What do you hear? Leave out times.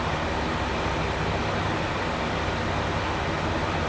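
JR East KiHa E130-500 series diesel railcar's engines running steadily as the train creeps slowly in. The engine hum stays level throughout, over a steady rushing noise.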